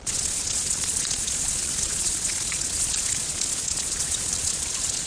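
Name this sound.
rain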